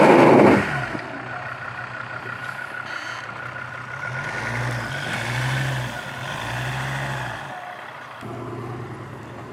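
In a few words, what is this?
vehicle engine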